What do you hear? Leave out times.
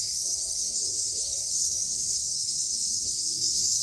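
Steady, high-pitched drone of an insect chorus, unbroken throughout.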